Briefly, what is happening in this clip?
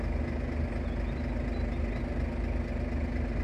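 An engine idling steadily.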